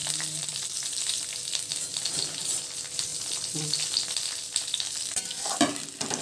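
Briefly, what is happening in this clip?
Chopped onions, tomatoes, garlic and green chillies sizzling in hot oil in a kadhai, with a steady hiss.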